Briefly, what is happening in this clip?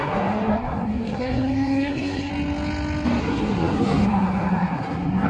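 Holden VY Commodore drift car sliding on a racetrack: the engine revs rise and fall while the tyres skid and squeal.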